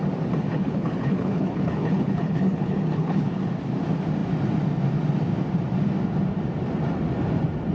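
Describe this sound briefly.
Broad-gauge oil tank wagons of a freight train rolling past on the rails: a steady loud rumble with clicks of the wheels over rail joints.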